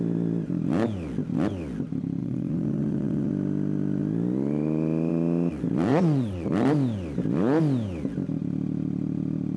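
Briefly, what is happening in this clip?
Triumph Daytona 675R's 675cc three-cylinder engine through an unbaffled Competition Werkes full exhaust, idling in neutral and blipped sharply several times, with one longer held rev.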